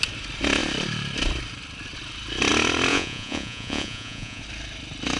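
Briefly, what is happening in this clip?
Dirt bike engine being ridden over rough ground, its pitch rising and falling with the throttle.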